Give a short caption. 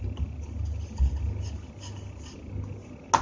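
Soft rubbing and handling as a ball of wheat-flour dough is pressed flat by hand on a wooden cutting board, over a low steady hum.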